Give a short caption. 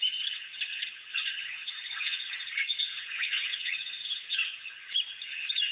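African wild dogs twittering while feeding at a kill.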